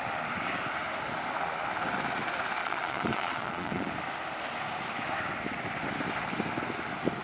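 Wind buffeting the microphone in uneven gusts over a steady mechanical drone.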